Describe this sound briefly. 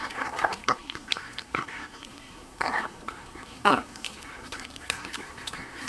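A chihuahua gnawing a crisp, dried duck knee-joint treat: irregular crunching and cracking bites and clicks of teeth on the bone.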